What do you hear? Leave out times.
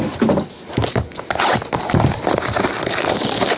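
Packaging of 2011 Prime Signatures football card boxes being torn open and crinkled by hand: a steady run of irregular crackles, rustles and tearing noises.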